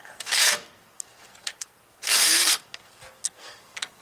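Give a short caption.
Cordless power tool spinning the brake caliper bolts out of a truck's front caliper in four short bursts.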